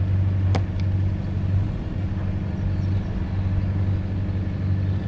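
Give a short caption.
Sailing yacht's inboard engine idling with a steady low hum, while the boat casts off.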